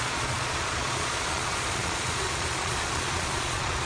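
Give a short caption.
Three-head wide belt sander running: a steady, loud low hum under a broad rushing hiss.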